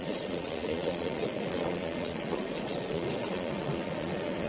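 Steady roar of a gas wok burner under vegetables being stir-fried in a wok, with a few light scrapes and knocks of the ladle.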